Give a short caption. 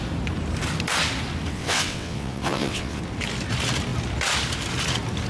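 Rifle drill by a ceremonial drill team.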